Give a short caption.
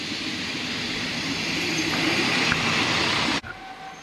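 ČD class 814 Regionova diesel railcar pulling in along the platform, its engine and wheel noise growing louder as it comes close.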